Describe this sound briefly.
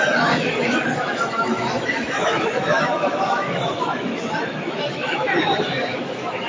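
Many people talking at once, a steady babble of overlapping voices with no single voice standing out.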